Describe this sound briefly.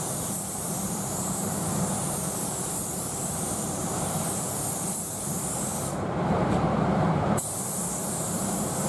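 Gravity-feed paint spray gun hissing steadily as it sprays paint, over a steady low hum.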